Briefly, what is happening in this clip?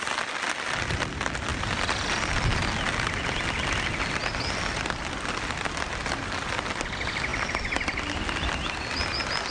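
Rain falling on a camp tarp, a steady hiss.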